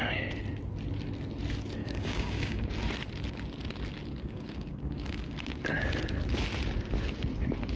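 Low rumbling outdoor noise, typical of wind on a phone microphone, with scuffing handling sounds and a few sharp knocks about six seconds in.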